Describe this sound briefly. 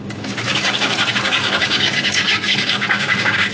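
Hand scrubbing of a rust-stained tackle box tray: spells of quick back-and-forth rubbing strokes, broken by short pauses.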